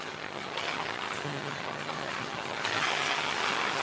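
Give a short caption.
Ice hockey play on a rink: skates scraping the ice and sticks and puck clacking.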